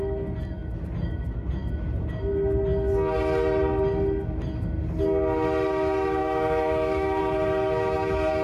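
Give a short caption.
Diesel locomotive's multi-note air horn sounding long, long, short, long: the standard warning for a grade crossing ahead. The diesel engine rumbles underneath.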